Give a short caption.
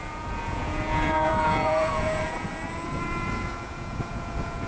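Electric motor and propeller of a Seal Wing G1500 RC glider whining under power as the plane flies past.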